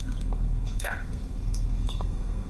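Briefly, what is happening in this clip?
Wet mouth clicks and lip smacks, kisses pressed against the skin of a hand and forearm.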